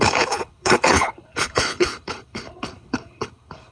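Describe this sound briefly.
Stifled, breathy laughter close to the microphone.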